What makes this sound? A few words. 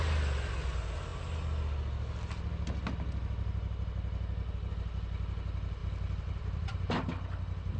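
sawmill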